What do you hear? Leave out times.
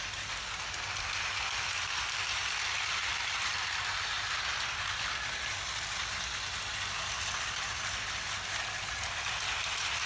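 Tomy Plarail battery toy trains, including an E5 Shinkansen, running on plastic track: a steady high motor whir with fine clicking, swelling louder several times as a train passes close.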